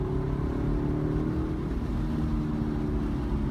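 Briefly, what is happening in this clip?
A 2017 Chevrolet Camaro SS's 6.2-litre V8 under hard track driving, heard from inside the cabin. Its pitch repeatedly climbs under acceleration and drops under braking and gear changes, over a steady low rumble.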